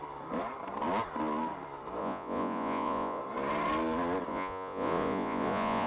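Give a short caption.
Off-road motorcycle engine revving hard and rising and falling continually as the rider works the throttle and gears over rough dirt track, with scattered knocks and rattles from the bike.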